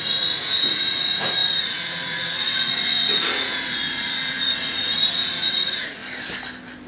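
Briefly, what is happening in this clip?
Small indoor RC toy helicopter in flight: the steady high whine of its little electric motors and spinning rotors.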